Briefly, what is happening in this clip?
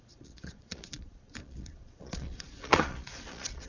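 Small plastic and metal parts of a model locomotive's pancake motor being handled and pulled apart: a scatter of light clicks and rubs.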